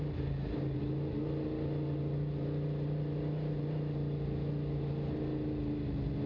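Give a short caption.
A dirt-track sportsman race car's V8 engine runs at low, steady revs, heard from on board.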